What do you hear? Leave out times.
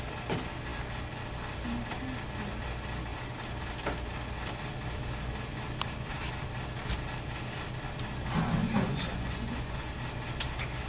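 Scattered knocks and taps of crutches and feet on a wooden practice staircase as a man climbs it, over a steady low hum.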